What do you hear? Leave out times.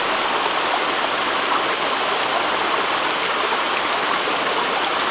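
Small waterfall cascading over rock into a pool.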